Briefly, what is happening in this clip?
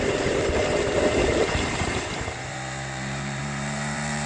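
Minsk two-stroke single-cylinder motorcycle engine running while being ridden.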